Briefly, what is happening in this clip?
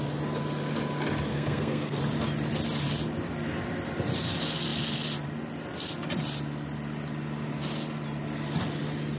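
Water gushing steadily from a borewell's submersible pump outlet, with a steady low hum underneath.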